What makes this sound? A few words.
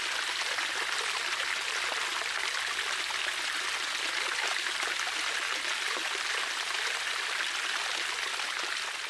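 stream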